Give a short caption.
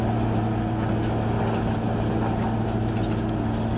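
A Shred-All D5600 horizontal belt-feed grinder runs steadily under load, grinding yard waste and brush, with a constant low engine hum. A skid steer loading it runs alongside.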